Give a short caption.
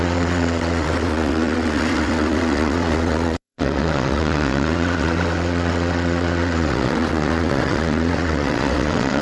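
ATV engine running continuously as the quad is ridden, with a rushing noise over it. The engine note shifts a little in pitch with speed changes.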